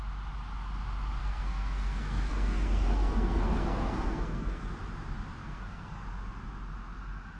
national moment of reflection ... minute's silence in memory of the queen ... went out and placed a xlr sass on bench to zoom h5 ... just to mark the passing of this moment ...
England, United Kingdom, September 2022